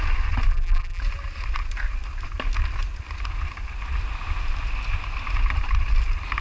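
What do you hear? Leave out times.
Mountain bike riding fast down a dirt and stone singletrack: a steady low rumble of wind on the microphone and tyres over rough ground, with scattered knocks and rattles from the bike over bumps.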